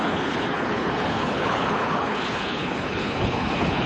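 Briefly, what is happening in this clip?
Boeing 777-300ER's GE90 jet engines running at a steady level as the airliner taxis.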